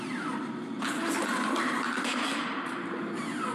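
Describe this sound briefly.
Boston Dynamics Atlas humanoid robot moving and being shoved: a steady whine from its hydraulic power unit.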